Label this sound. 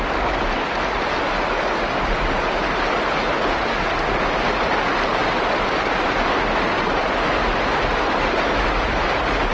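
water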